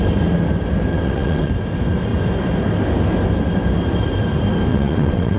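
Shinkansen bullet train pulling into a station and slowing past the platform: a loud, dense rumble of wheels and cars with steady high squealing tones that sink slightly in pitch as it decelerates. The sound cuts off suddenly near the end.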